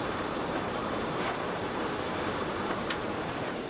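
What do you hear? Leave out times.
LNER Class A4 steam locomotive running at speed, heard from close beside its wheels and casing: a steady rush and rumble of wheels on rail.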